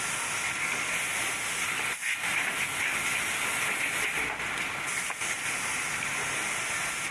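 Automatic rigid-box forming machine running: a steady mechanical noise with hiss, which dips briefly about two seconds in and again near the end.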